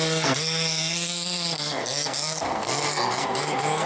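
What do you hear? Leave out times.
Two-stroke petrol engines of two 1/5-scale radio-controlled cars, revving up and dropping back again and again as the cars accelerate and slow, at times overlapping.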